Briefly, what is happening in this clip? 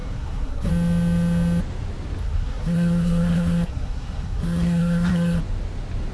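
Telephone ringing tone heard through a phone's earpiece.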